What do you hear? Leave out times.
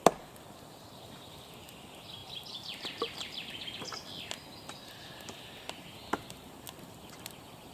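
Small axe chopping and splitting wood on a chopping block.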